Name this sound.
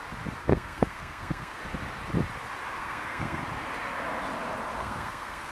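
outdoor ambience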